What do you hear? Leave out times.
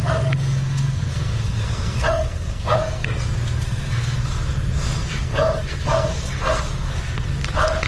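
Street ambience with a steady low rumble.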